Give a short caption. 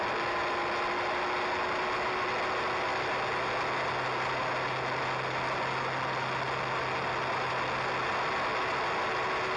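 Kawasaki inline-four sport motorcycle riding at a fairly steady speed, its engine note drifting only slightly up and down under heavy wind rush over the onboard microphone.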